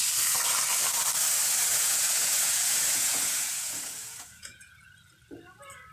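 Hot caramelized sugar in a non-stick pan hissing and sizzling loudly as liquid hits it. The sudden hiss dies away over a few seconds while it is stirred, leaving faint clicks.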